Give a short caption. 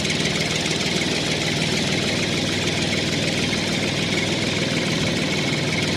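Tractor engine idling steadily with an even, rapid knock.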